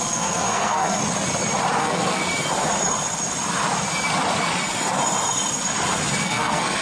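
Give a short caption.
Military transport helicopter running with a thin high whine.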